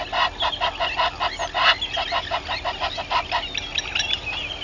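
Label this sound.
guineafowl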